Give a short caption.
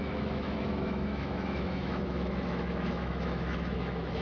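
Steady engine drone from a formation flyby of a C-17 Globemaster III, with its four turbofan engines, and a C-47 Skytrain, with its twin radial piston engines turning propellers.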